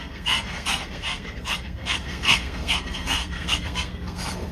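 Pomeranian panting softly with its mouth open, a quick even run of faint breaths, about two or three a second.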